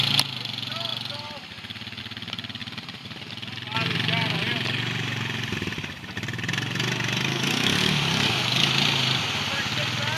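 Honda Rancher 420 ATV's single-cylinder engine running under throttle as the quad churns through deep muddy water, with water splashing. It gets louder from about four seconds in.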